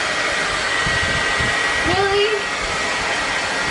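Handheld hair dryer blowing steadily while drying hair: an even rush of air with a thin high whine.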